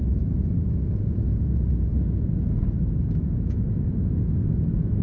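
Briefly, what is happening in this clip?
Cabin noise of a Boeing 737 MAX 8 climbing out just after takeoff. Its CFM LEAP-1B turbofans at climb thrust and the rushing air give a steady, deep rumble.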